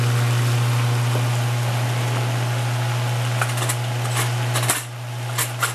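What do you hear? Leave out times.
Cubed beef chuck sizzling on high heat in an enameled cast-iron braiser, stirred with a wooden spoon that scrapes and knocks against the pan; the meat is cooking down in its own released juices.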